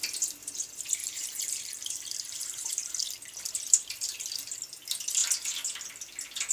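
Murky rinse water poured off a small plastic bucket of tubifex worms, trickling and splashing into a stainless steel sink. The pour stops near the end.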